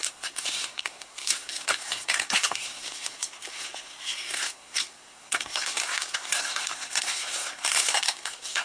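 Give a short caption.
Thin foil wrapper being peeled and crinkled by hand off a Kinder chocolate Santa figure.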